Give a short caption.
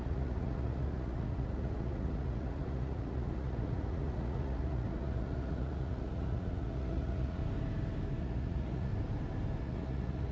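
Helicopter in cruise flight heard from inside the cabin: a loud, steady drone of rotor and engine with rushing air noise.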